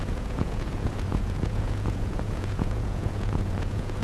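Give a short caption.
Steady hiss of a worn old film soundtrack, with scattered faint crackles and a low hum underneath.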